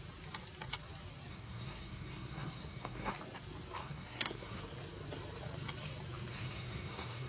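An insect drone holding one steady high pitch, with scattered soft clicks and a single sharp click about four and a half seconds in.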